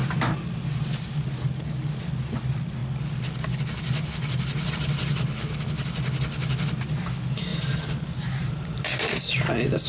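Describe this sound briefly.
Soft rubbing of a makeup brush worked against a paper tissue, over a steady low hum.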